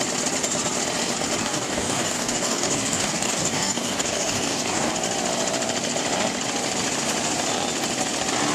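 Many two-stroke moped engines running together at idle, a dense, steady rapid rattle and buzz.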